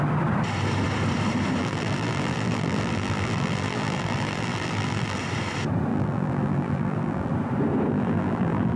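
Water gushing out of a drainage outfall pipe and splashing into a shallow creek, a steady rush that cuts in about a second in and stops abruptly about six seconds in. Under it runs a steady low background rumble.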